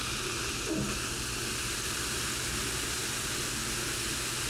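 Steady faint background hiss of room tone, with one brief soft low sound about half a second in.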